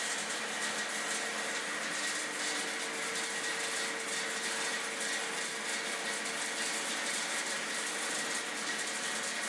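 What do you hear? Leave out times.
XGJ560 pellet mill running on a test, a loud steady machine noise with a few steady hums, some of which fade in and out.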